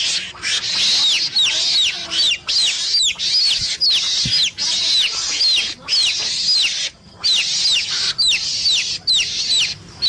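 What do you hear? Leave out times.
Mongoose (garangan) lure call.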